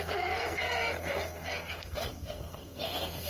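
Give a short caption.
Scale RC rock crawler's electric motor and gears whining, the pitch wavering up and down with the throttle.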